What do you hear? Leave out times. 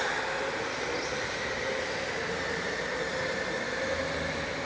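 Electric go-karts running on an indoor track: a motor whine that rises and falls in pitch with speed, over steady tyre noise.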